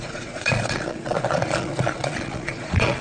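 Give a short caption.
Yellow plastic spoon stirring and scraping a gritty paste of fine sugar and baking soda in a small glass dish, with light clicks and taps against the glass at uneven intervals.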